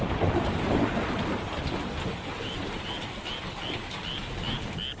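Thick coconut-milk curry with sweet snails and cha-om leaves boiling in the pot: a dense, steady bubbling with many small pops.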